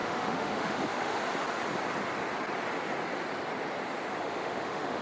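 Steady rush of ocean surf on a sandy beach.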